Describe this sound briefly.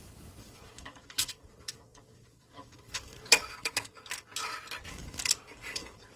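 Irregular small clicks and taps of hands fitting wires into a screw terminal block inside a metal control box, with wire ends and fittings knocking against the terminals and the enclosure.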